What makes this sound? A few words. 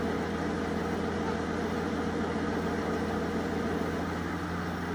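diesel locomotive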